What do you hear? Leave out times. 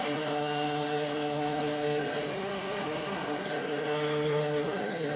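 DRD Rubber cutting machine running as its cutting head works a rubber sheet.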